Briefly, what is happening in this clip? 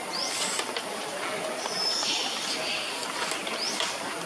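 Outdoor natural ambience: a few short, high rising chirps and scattered sharp clicks over a steady high hiss.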